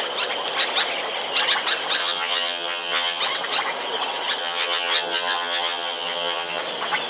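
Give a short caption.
Steady chorus of insects and frogs: a continuous high-pitched trill, with many short clicking calls scattered through it.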